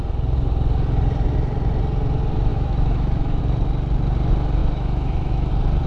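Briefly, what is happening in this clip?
Royal Enfield Himalayan's single-cylinder engine running steadily at riding speed, mixed with wind and road noise.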